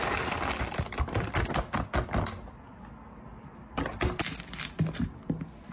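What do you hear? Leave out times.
Dry cat kibble poured from a plastic food bag into a plastic storage bin: crinkling of the bag.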